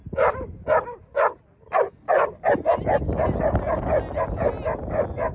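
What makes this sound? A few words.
dog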